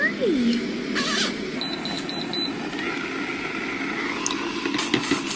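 Electric baby-bottle warmer beeping: a quick run of about five short, high beeps about one and a half seconds in.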